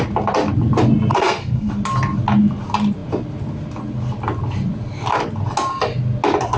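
Scattered clicks, taps and light scrapes of a hand screwdriver and hands on the metal case and motherboard of a desktop computer as the board is fitted and screwed in.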